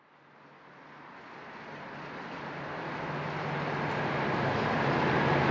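A sailboat's engine running steadily under a broad hiss, fading in gradually from silence.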